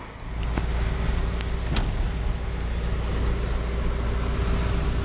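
Car driving along a wet road, heard from inside the cabin: a steady low rumble of engine and tyres with a faint steady hum. A few light clicks come in the first couple of seconds.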